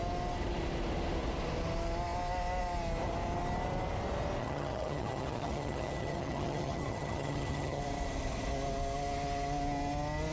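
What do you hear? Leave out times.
Rotax Max 125 cc single-cylinder two-stroke kart engine heard onboard at racing speed. Its pitch climbs and drops again and again as it accelerates and slows through the lap, over a steady rush of noise.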